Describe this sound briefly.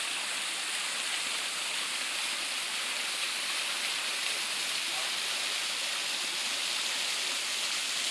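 Steady rushing of a small waterfall spilling over rock ledges.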